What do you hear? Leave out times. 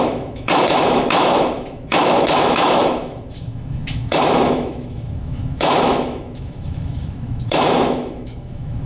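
.22 Walther GSP target pistols firing about ten shots in an uneven string, some in quick pairs, each crack echoing briefly around the indoor range.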